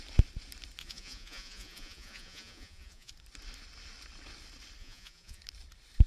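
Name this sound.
snowboard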